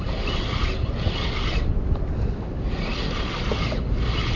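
KastKing Centron 3000 spinning reel being cranked in short spells with brief pauses, its gears and line roller whirring, as a jig is worked back through the water.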